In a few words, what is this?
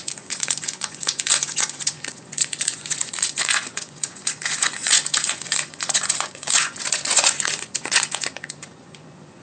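candy wrapper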